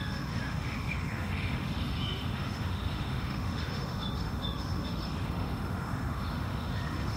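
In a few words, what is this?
birds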